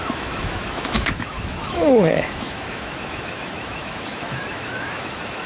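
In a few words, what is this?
goat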